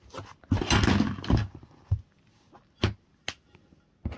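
Hands handling a paper notepad and card items on a tabletop: a burst of paper rustling about half a second in, followed by a few scattered light taps and clicks.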